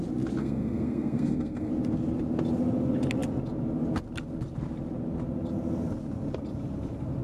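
Car cabin noise: a steady low rumble of engine and road heard from inside the car, with a few light clicks, the sharpest about three and a half seconds in.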